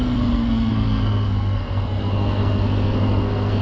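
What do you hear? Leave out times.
A 2005 Yamaha R1's inline-four engine, with an Akrapovic exhaust, running at a steady highway cruise with wind rush on the helmet microphone.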